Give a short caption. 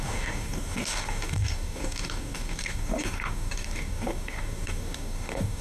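Close-up handling of a plastic astringent bottle: fingernail taps and clicks on the plastic.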